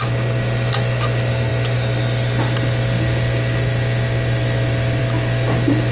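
Small clicks and taps of plastic phone parts being handled as a disassembled Samsung Galaxy J5 is worked on. The sharpest comes about a third of half a second in and another just after a second, with fainter ones later, over a steady low hum.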